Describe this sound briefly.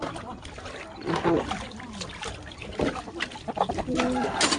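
Water pouring from a hose into a large plastic tub and splashing as dishes are washed and rinsed by hand, with a few sharp knocks of crockery. Chickens cluck in the background.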